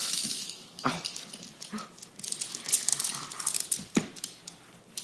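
Small curly-coated dog scrambling about on a hardwood floor: quick scrabbling and clicking, with a few sharp knocks, the loudest about three and a half seconds in.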